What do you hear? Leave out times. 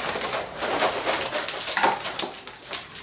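A string of sharp knocks and clatters, like objects hitting a hard floor.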